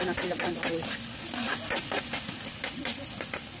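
Chopped onion frying in hot oil in a metal wok, sizzling steadily, while a metal spatula stirs it and scrapes and taps the pan in quick, irregular clicks.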